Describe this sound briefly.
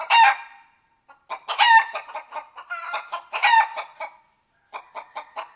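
A chicken clucking: runs of quick, soft clucks broken by five louder squawks.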